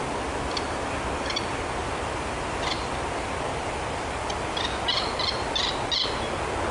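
Short bird calls over steady background noise: a few single calls spaced out, then about five in quick succession from about four and a half seconds in, the last of them the loudest.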